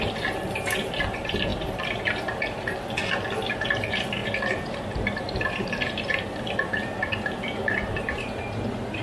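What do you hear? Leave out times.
Hot oil crackling and sizzling as chicken wings flash-fry, with scattered irregular pops over a steady low hum.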